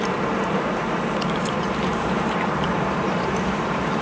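Steady low hum of machinery running on the work barge, with a few faint clicks.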